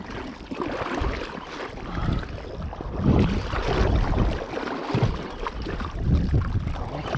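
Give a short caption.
Water sloshing and splashing irregularly, with many low thumps.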